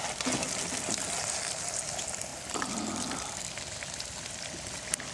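Steaks sizzling on a wire grill over the wood fire of a brick rocket stove: a steady hiss with fine crackles.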